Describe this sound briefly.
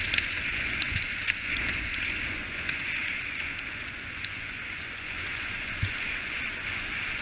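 Skis running over soft, ungroomed snow: a steady hiss with scattered small crackles, over a low rumble.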